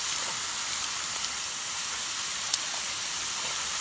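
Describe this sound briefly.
Garden hose spraying a jet of water into a muddy puddle.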